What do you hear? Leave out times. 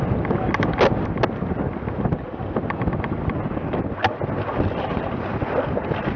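Water rushing and churning along the hull of a sailing yacht driving fast and heeled, under heavy wind buffeting on the microphone. A few sharp knocks cut through.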